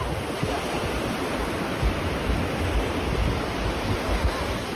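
Surf washing onto a sandy beach, a steady hiss of waves, with wind buffeting the microphone in low, uneven gusts.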